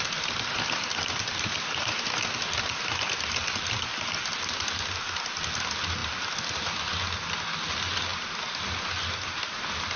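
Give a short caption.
HO-scale model trains rolling over KATO Unitrack: a steady rushing hiss of wheels on rail with rapid fine clicking.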